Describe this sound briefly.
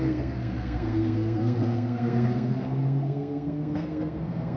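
Race car engines revving hard as the cars pass one after another. The pitch keeps climbing through the gears, drops at each shift and falls away under braking, with several engines overlapping.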